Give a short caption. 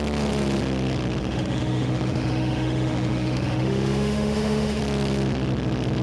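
Side-by-side utility vehicle's engine running steadily while driving a dirt trail, heard from inside the enclosed cab; its pitch holds steady and shifts up or down a few times.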